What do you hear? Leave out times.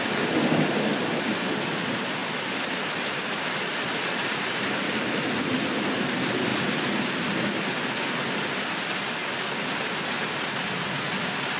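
Steady hiss of heavy rain during a thunderstorm.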